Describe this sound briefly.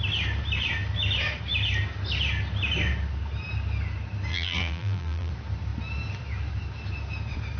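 Birds chirping.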